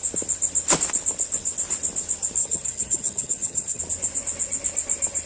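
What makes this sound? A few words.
cricket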